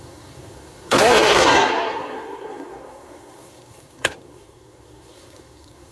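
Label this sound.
rifle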